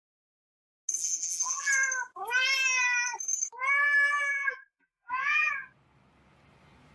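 Domestic cat meowing four times in quick succession, each a drawn-out call that bends in pitch, the last one shorter; a high steady tone sounds over the first meow.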